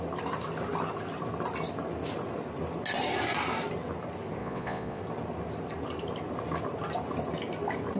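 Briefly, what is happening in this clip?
Metal utensils knocking and clattering against an aluminium cooking pot as soaked rice goes into boiling broth.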